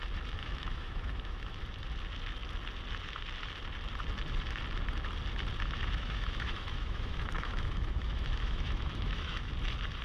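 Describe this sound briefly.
Mountain bike tyres crunching and crackling over a loose gravel road on a downhill run, with the bike rattling and wind rumbling on the microphone.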